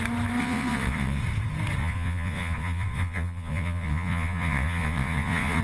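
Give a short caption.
Honda Civic rally car's engine driven hard from on board, revving up and dropping back again and again through gear changes over tyre and gravel noise.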